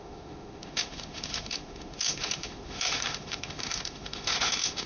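Bamboo-slip scroll being unrolled and handled: an irregular run of light clicks and rustles as the slips knock against each other.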